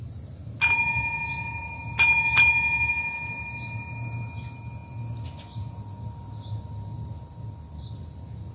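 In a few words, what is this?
bell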